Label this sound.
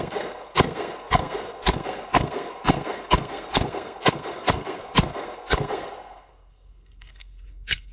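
pistol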